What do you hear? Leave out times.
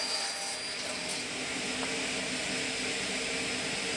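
Wadkin crosscut saw running with a steady motor hum, its blade cutting through a piece of timber.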